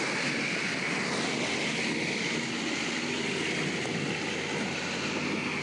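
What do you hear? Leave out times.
A Jeep's engine running hard under load as it ploughs through a deep mud hole, its tires churning and throwing mud and water in a loud, steady rush; it passes close by and pulls away.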